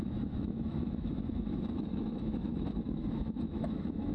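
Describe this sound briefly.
Can-Am Maverick X3 side-by-side's turbocharged three-cylinder engine running under varying throttle on a dirt trail, its pitch rising and falling, heard from inside the cab with steady rumble from the rough trail and drivetrain.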